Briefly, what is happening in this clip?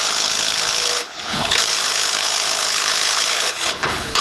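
A Milwaukee 3/8-inch right angle impact wrench hammers at bolts torqued to 120 foot-pounds.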